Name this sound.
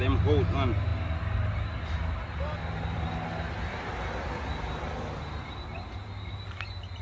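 engine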